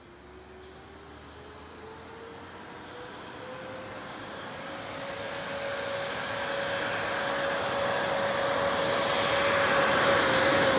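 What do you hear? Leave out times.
Mack LE garbage truck's diesel engine revving up and holding at high revs, growing louder.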